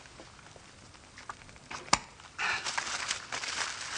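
Wrapping paper being handled and torn open on a small gift parcel: a few light ticks, one sharp click about halfway through, then a dense run of rustling and crinkling.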